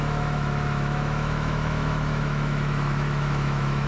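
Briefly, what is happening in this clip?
Polaris Sportsman ATV engine running as the four-wheeler moves with its plow blade.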